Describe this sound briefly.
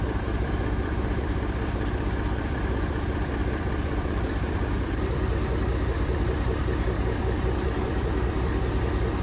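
Diesel engine of a heavy recovery crane truck idling steadily, a constant low hum.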